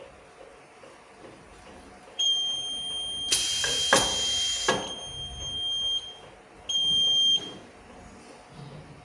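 A conveyor metal detector's alarm buzzer sounds a steady high-pitched tone for about four seconds, then again briefly about six and a half seconds in. The alarm signals a metal-contaminated soap bar being detected and rejected. About a second into the first alarm comes a loud hiss with knocks as the reject pusher kicks the bar off the belt.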